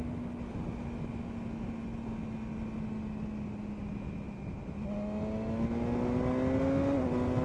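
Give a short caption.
2017 BMW S1000R's inline-four engine through its factory Akrapovic slip-on silencer, cruising steadily.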